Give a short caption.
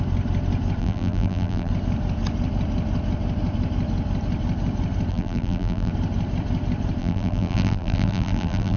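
1985 Oldsmobile Cutlass engine idling steadily shortly after a cold start in about 10-degree cold.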